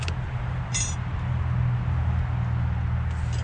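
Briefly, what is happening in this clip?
A few light metallic clinks and taps from small metal parts and hand tools being handled on a table, over a steady low hum.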